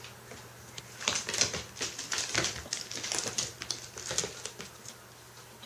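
A cat's claws and paws clattering on a hardwood floor as it scrabbles and pounces, a quick irregular run of clicks and taps from about a second in until about four and a half seconds in.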